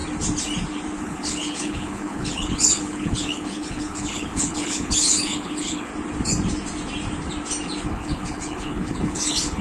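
Colour pencil scratching on paper in quick, irregular short strokes, with a steady low hum underneath.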